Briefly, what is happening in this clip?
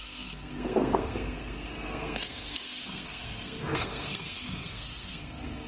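SWIFT automatic cable tie gun tying one tie after another.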